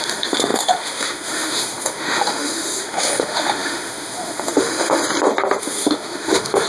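A dog working a wooden 'Dog Fighter' treat puzzle with its nose and paw, wooden pegs and pieces knocking and clicking irregularly, with a few sharper knocks.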